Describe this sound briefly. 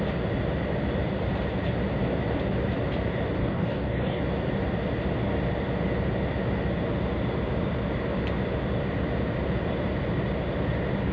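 Tugboat's diesel engines running steadily, heard from inside the wheelhouse as a constant low drone with a faint steady whine above it.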